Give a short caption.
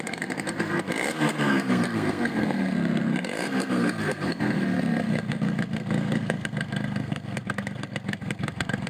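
Motorcycle engine heard close at the exhaust, idling steadily.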